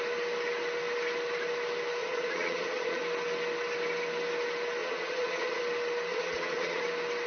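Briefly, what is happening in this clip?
Steady hum of a running motor, with a constant whine at one pitch that does not change.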